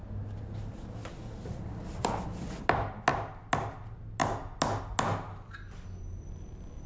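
Shoemaker's hammer striking the sole of a shoe, seven sharp irregular blows about two a second.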